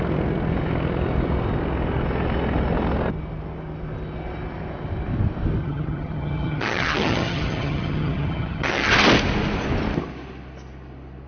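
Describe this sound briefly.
AH-64 Apache attack helicopter flying with its rotor and twin turboshaft engines running loud and steady.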